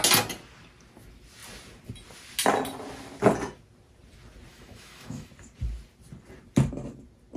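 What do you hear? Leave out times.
A screwdriver working a screw in a desktop PC's steel chassis, along with hands handling the case's metal and plastic parts: scattered clicks, scrapes and knocks at irregular intervals.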